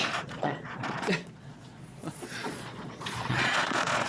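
Rustling and shuffling at a table: a few short bursts in the first second and a half, then a longer, steadier rustle through the second half, like paper and clothing being moved.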